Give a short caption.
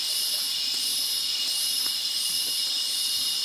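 Forest insects buzzing steadily at a high pitch.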